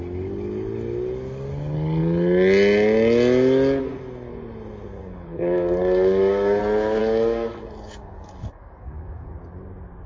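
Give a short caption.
2004 Hyundai Tiburon GT's 2.7-litre V6 with a full aftermarket exhaust, loud and accelerating hard past. There are three full-throttle pulls, each climbing steeply in pitch and cutting off suddenly on the shift or lift. Between them are quieter stretches where the engine note sags and climbs again.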